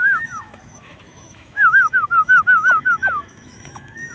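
Puppy whining: runs of short, wavering, high whimpers in quick succession, a brief bout at the start and a longer run of about eight a couple of seconds later, then one falling whine near the end.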